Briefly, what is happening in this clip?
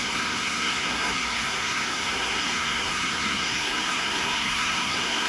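Electric food processor running, its blade chopping onion pieces into a vegetable mix: a steady whirring motor whine that starts at once, holds level.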